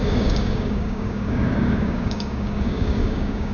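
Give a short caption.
Four faint, sharp computer mouse clicks, two of them close together, over soft, slow breathing close to the microphone and a faint steady hum.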